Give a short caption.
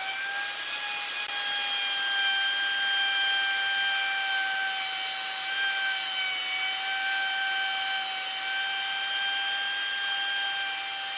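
DCA AMR02-12 electric plunge router running at speed and cutting into a solid-wood panel: a steady high motor whine over a hiss of chips.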